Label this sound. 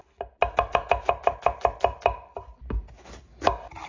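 knife chopping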